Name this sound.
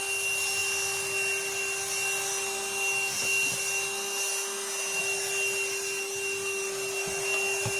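car vacuum cleaner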